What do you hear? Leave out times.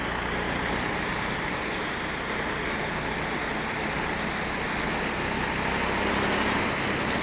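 Go-kart engine running hard, heard from on board the kart, its pitch rising and falling as the throttle opens and lifts for corners.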